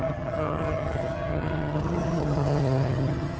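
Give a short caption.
The Hoonipigasus, a twin-turbo flat-six Porsche 911 race car, running loud at high revs.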